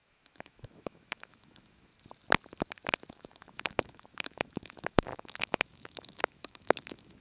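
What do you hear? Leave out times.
Raindrops striking the camera and its microphone.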